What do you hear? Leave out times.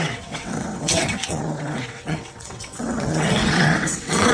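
Several young Labradoodle puppies, about four and a half weeks old, play-growling as they wrestle and mouth at each other and at hanging toys.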